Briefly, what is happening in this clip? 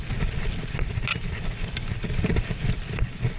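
Mountain bike ridden fast down a rough dirt trail: wind rumbling steadily on the microphone, tyres running over dirt and dry leaves, and frequent sharp clacks and rattles from the bike as it hits bumps.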